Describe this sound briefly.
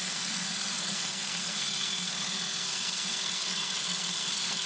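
High-speed electric glaze mixer running steadily, its stainless-steel paint-roller frame whipping copper red glaze in a bucket.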